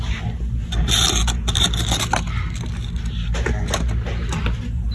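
Scraping and rustling handling noise with scattered light clicks over a steady low hum, loudest about a second in.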